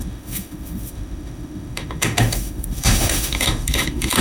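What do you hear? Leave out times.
Small precision screwdriver working the heatsink screws of a laptop: irregular clusters of small sharp clicks, ticks and scrapes of metal on metal as the screws are turned out.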